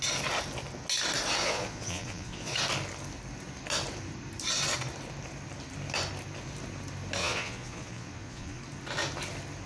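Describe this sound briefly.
A spoon stirring a thick, creamy chicken and vegetable stew in a pot: irregular scraping strokes, with sharp clinks now and then as the spoon knocks against the pot.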